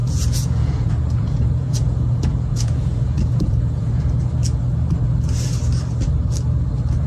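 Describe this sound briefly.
A rubber stamp being inked and pressed onto cardstock: scattered faint taps and a couple of brief paper rustles, over a steady low hum.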